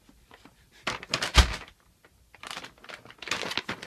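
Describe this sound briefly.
Dog rummaging in a cardboard box and dragging out a plastic bag of bully-stick treats: rustling and crinkling plastic.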